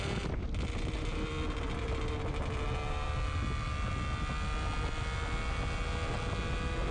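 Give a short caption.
Yamaha RD400's air-cooled two-stroke parallel-twin engine under way on the road, its note climbing in pitch as it pulls, with a few brief breaks in the engine note. Wind buffets the microphone under the engine.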